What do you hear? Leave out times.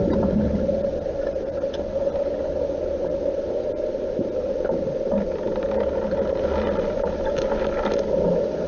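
Muffled underwater sound picked up by a submerged camera: a steady low rush of water moving past as the diver swims, with scattered faint clicks and knocks.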